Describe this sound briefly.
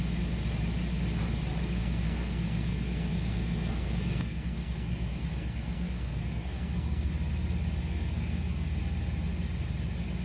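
A small boat's engine running steadily under way, heard from on deck as a loud low drone.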